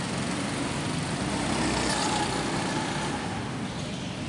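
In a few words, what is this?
go-kart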